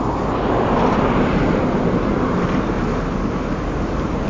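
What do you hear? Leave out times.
Mamachari city bicycle being ridden: a steady low rumble of tyres and wind with a few light rattling clicks from the bike.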